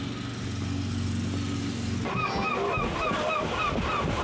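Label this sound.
bird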